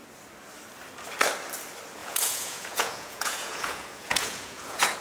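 Sharp cracks of a karate gi snapping with fast strikes and kicks in the kata Suparinpei, about six in four seconds, some with a thud of a bare foot on the mat.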